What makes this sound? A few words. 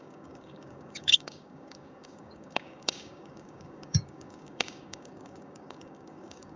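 campfire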